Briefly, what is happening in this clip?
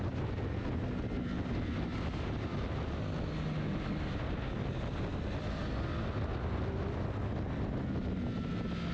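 Triumph Street Triple RS 765's three-cylinder engine heard onboard at track pace, its pitch falling off and climbing again with the throttle through corners, over steady wind and road noise on the microphone.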